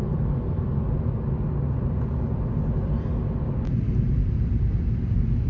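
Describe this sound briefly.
Steady low rumble of road and engine noise inside a moving car's cabin, tyres running on tarmac at speed.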